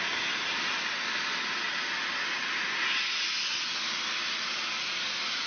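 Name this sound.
steam locomotive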